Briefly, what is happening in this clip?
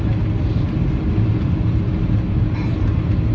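Steady cabin noise inside a four-engine Airbus A340 airliner on its landing approach: a low, even rumble of engines and airflow with a steady hum over it.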